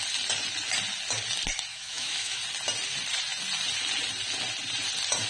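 Sliced onion, capsicum and carrot sizzling in a hot iron kadhai on full flame, with a steel spatula stirring and clinking against the pan several times. The loudest clink comes a little under two seconds in.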